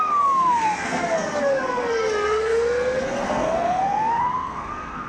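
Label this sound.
ambulance siren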